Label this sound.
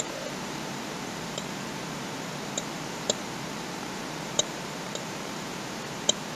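computer mouse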